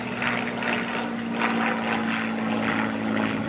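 A Spitfire flying high overhead: its V12 piston engine running as a steady hum made of several even tones.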